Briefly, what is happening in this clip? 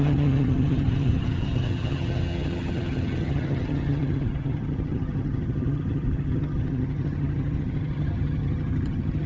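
Kawasaki Ninja ZX-9R's inline-four engine heard from the rider's seat.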